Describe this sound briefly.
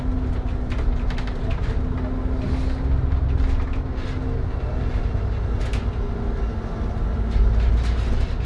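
Ride noise inside a moving double-decker bus: a steady low engine and road rumble with an even engine hum.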